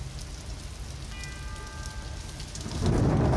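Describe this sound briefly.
Rain and thunder.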